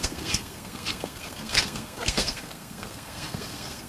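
A quiet pause with a few faint, short clicks and rustles, the clearest about two seconds in, over a low outdoor background.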